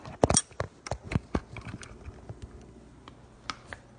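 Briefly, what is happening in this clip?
Handling noise from a phone being picked up and moved by hand.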